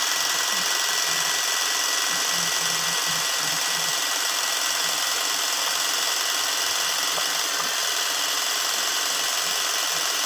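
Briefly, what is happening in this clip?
Sewing machine running steadily, its needle stitching continuously in free-motion embroidery.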